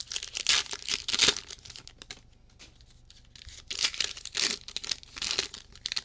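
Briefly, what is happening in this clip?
Foil trading-card pack wrappers being torn open and crinkled by hand.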